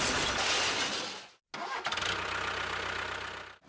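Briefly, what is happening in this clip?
A small motor running steadily in short clips separated by two abrupt cuts.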